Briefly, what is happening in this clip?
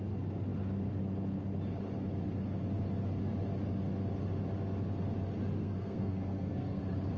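Floatplane's piston or turbine engine and propeller running steadily in level flight, heard from inside the cabin as a loud, even drone with a constant low hum.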